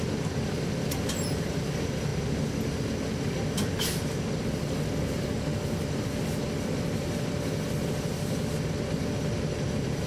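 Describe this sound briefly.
Caterpillar C13 ACERT diesel engine of a NABI 40-SFW transit bus running steadily, heard from on board the bus.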